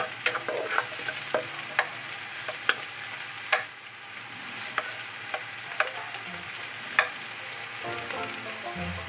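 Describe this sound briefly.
Sliced onion sizzling in hot oil in a wok, a steady hiss. Frequent short clicks and scrapes come from a wooden spatula stirring the onion against the pan.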